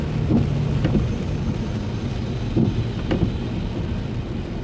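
Steady low engine and road rumble heard inside a car driving on rain-wet streets. Four short thumps break through it over the few seconds.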